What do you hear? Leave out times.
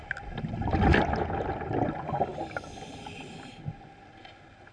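Scuba diver breathing through a regulator underwater.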